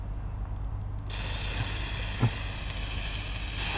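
Gunpowder fuse of a homemade rocket catching about a second in and burning with a steady spitting hiss, with one small pop past the middle.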